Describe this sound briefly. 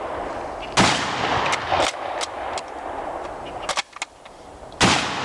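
A Marlin Super Goose 10-gauge bolt-action shotgun being loaded, with small clicks and handling noise.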